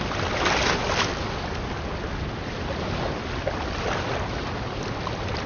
Dam Heights Rd, Prairie Du Sac, WI, USA - Shore of the Wisconsin River near the Prairie du Sac Dam
Recorded at the public boat launch near the Prairie du Sac Dam. Sunny day, lots of boats fishing. Handheld recording with a Tascam DR-40 Linear PCM Recorder.